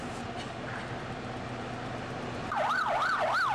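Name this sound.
police siren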